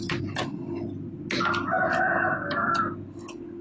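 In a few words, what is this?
rooster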